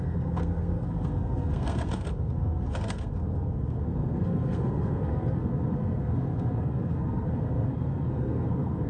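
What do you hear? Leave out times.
Loud, steady rumble of engine and airframe noise inside the cabin of a Delta Airbus A320 on arrival.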